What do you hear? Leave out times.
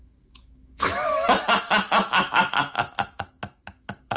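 A man laughing.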